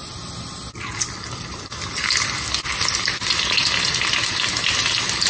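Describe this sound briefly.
Hot oil sizzling and crackling around chicken pakoras deep-frying in an iron kadai, a dense patter of fine crackles.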